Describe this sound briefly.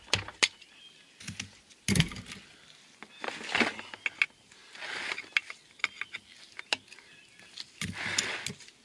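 Flathead screwdriver prying an old axle hub seal out of its steel bore.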